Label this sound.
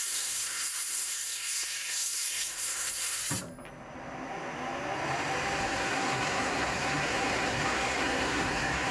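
metal lathe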